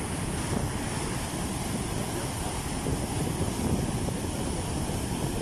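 Waterfall: a large volume of water pouring over rock ledges and crashing into a churning pool, a loud, steady rushing with a deep rumble.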